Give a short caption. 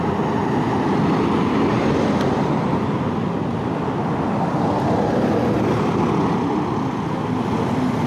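Road traffic passing: a steady rush of vehicle noise that swells and fades several times as vehicles go by.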